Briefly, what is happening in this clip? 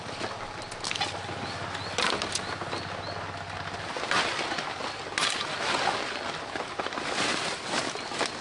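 Machete chopping into branches and brush.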